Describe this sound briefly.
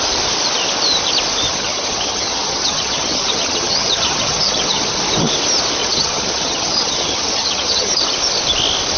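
Outdoor ambience.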